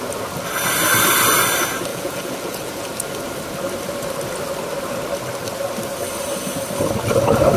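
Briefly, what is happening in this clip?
Scuba diver breathing through a regulator, heard underwater.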